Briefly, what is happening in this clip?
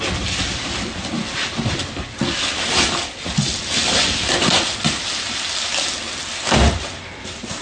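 Clear plastic wrapping crinkling and rustling as it is pulled off a slipcased set of large hardcover books.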